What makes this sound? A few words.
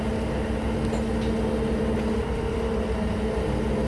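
crane engine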